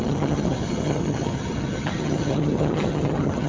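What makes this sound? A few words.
train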